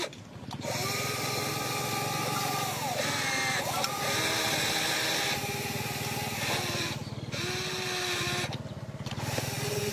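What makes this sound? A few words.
RC excavator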